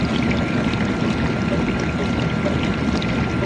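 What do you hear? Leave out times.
GE dishwasher running mid-cycle: water spraying and sloshing steadily inside the tub over the hum of the wash pump, with a thin steady whine.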